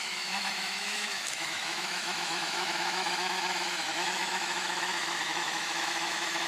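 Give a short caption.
Kobalt 24-volt cordless electric chainsaw running and cutting through a fallen log, its motor pitch wavering as the chain bites into the wood.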